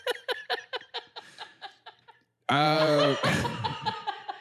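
Two men laughing hard in quick runs of chuckles. About halfway through there is a brief hush, then a loud held tone for under a second, followed by more laughter.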